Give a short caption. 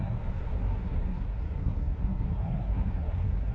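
Cabin sound of a 2018 Volvo XC90 D5 on the move: the steady low drone of its four-cylinder twin-turbo diesel engine under tyre and road rumble. The road noise swells and fades several times.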